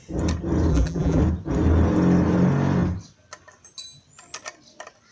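A nut being unscrewed from the bolt of a kick scooter's handlebar clamp: a loud, rasping mechanical grinding in several bursts that stops a little past halfway, followed by light clicks of handling.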